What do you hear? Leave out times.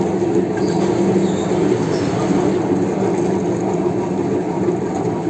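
Meat mincer running steadily, grinding meat out through its plate, with an even machine hum.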